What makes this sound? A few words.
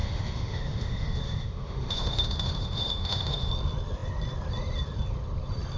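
fishing reel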